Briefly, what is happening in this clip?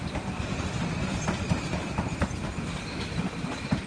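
Metro-North New Haven Line M8 electric multiple-unit train passing, its wheels clacking over the rail joints with a low rumble.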